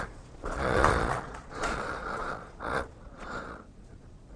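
A person breathing heavily inside a motorcycle helmet: short, noisy breaths in and out, coming faster than one a second and easing off near the end.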